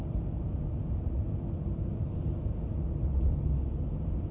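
Steady low road rumble of a car driving along at speed, heard from inside the cabin.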